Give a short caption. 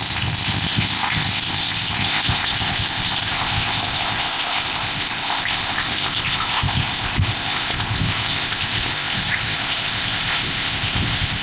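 Small mojarra fish frying in a pan of hot oil over a wood fire.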